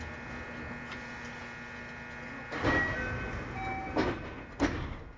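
Inside a JR West 521 series electric train car: a steady rumble with an electrical hum of several steady tones. About halfway through come three loud, brief rushing thumps, the last near the end.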